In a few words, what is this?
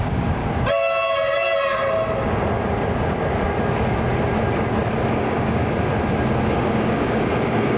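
diesel locomotive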